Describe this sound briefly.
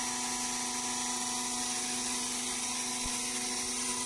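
Hydraulic power pack of a steel plate flipping machine, an electric motor driving the pump, running with a steady whine while the hydraulic arms lift the turnover frames.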